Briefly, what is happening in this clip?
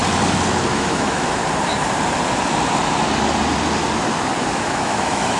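Police cars driving past one after another: a steady wash of engine and tyre noise that swells and eases gently as each car goes by.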